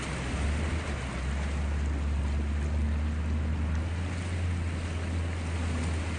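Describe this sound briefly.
Jeep Cherokee XJ engine running with a steady low drone as the Jeep wades through deep water, with a continuous rush and slosh of water against the body, heard from inside the cab.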